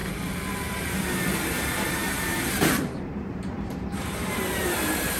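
Cordless electric screwdriver driving sheet-metal screws into a dryer's control-panel cover, running in two bursts. Each burst ends in a sharp click as the screw seats, and the whine drops in pitch toward the end of the second burst.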